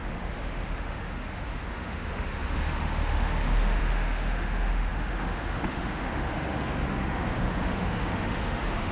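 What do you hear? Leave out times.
Road traffic on a city street.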